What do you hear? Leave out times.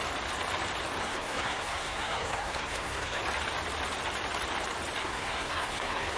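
Steady rain falling.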